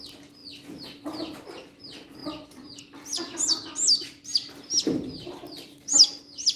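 A young chick peeping in distress: a rapid run of shrill peeps, each falling in pitch, about two to three a second, growing louder from about halfway. The chick is crying out in pain while its crooked toes are taped into a splint.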